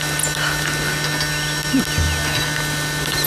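Steady low electrical hum with scattered soft clicks, a few faint short high-pitched chirps, and a brief low thud a little past halfway.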